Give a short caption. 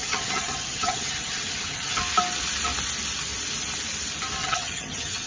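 Chili-garlic paste sizzling in a cast-iron skillet over charcoal, just deglazed with soy sauce. A metal spatula stirs and scrapes through it with a few short metallic clinks against the pan.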